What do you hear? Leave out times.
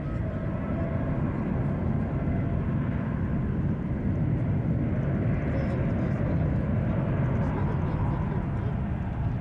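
Boeing 787 jet engines at takeoff thrust during the takeoff roll.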